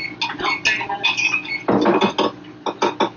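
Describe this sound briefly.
Kitchen utensils and cookware clinking and knocking in quick, irregular taps, some with a short metallic ring. A faint steady hum runs underneath.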